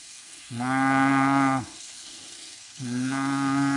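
A cow mooing twice, each moo a steady call about a second long: the first about a second in, the second near the end.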